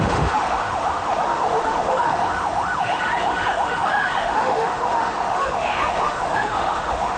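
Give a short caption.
Several emergency-vehicle sirens wailing at once, their rising and falling tones overlapping throughout.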